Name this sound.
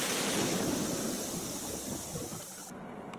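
wind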